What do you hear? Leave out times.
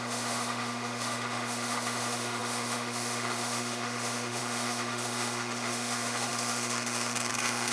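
Milling machine spindle running with a steady hum, turning a Starrett 827B edge finder.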